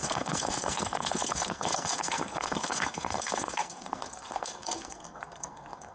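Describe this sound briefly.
Running footsteps on pavement.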